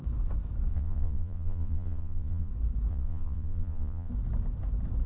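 Toyota Aygo heard from inside the cabin while driving: a steady engine hum with road noise. A heavy low rumble comes in suddenly under half a second in and carries on, with light scattered ticks over it.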